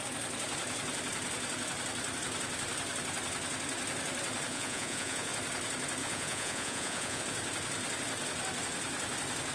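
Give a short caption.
Jacquard narrow-fabric looms weaving elastic tape, running with a steady, fast mechanical clatter.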